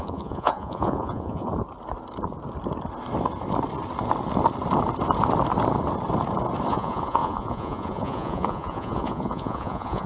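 YT Capra enduro mountain bike riding fast down a loose gravel track: the tyres rolling over stones and the bike rattling with many small knocks over the bumps, with wind noise on the microphone.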